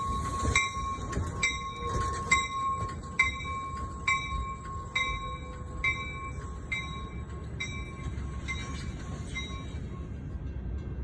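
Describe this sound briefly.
Amtrak passenger train pulling into the station, cab car leading with an SC-44 Charger locomotive pushing at the rear.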